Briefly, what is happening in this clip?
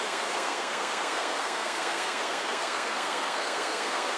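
Steady rush of river water.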